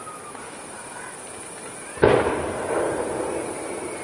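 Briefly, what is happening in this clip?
Distant fireworks display.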